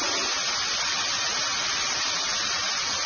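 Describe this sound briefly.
Sliced onions, green onions, celery and sweet peppers sizzling on a hot steel cooking disc (disco) over a wood fire: a steady, even hiss.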